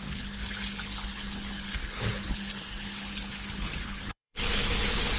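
Kitchen tap running into a sink during washing-up, with a few light clicks. About four seconds in it cuts off abruptly, and after a moment's gap food sizzles loudly as it fries in a pan.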